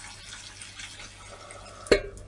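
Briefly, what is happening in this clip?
Chicken adobo's soy sauce and vinegar liquid simmering in a frying pan, with small clicks of a wooden spoon.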